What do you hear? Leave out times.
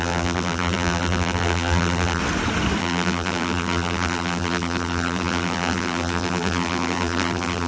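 Small creek running over and between boulders, a steady rush and splash of water.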